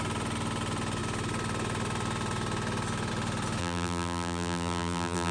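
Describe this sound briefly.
The engine of a TL-1.4 MAX mini rice combine harvester runs steadily at a constant speed while the tracked machine drives and turns.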